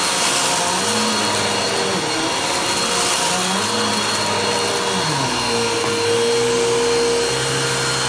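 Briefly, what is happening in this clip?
Bagless upright vacuum cleaner switched on.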